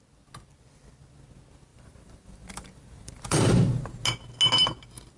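A rawhide mallet strikes a socket, driving a steel-shielded cam seal into a Harley Evolution cam cover: about four blows in the second half, the later ones with a short metallic ring. Mike took that ring as the sign the seal had gone home.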